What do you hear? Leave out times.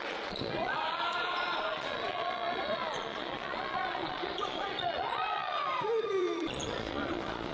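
Indoor basketball game in a gymnasium: many short sneaker squeaks on the court and a ball bouncing, mixed with players' and spectators' voices.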